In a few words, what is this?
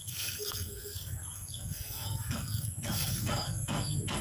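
goat grazing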